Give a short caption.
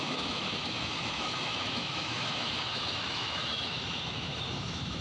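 Container freight wagons rolling past close by, a steady noise of steel wheels on rail.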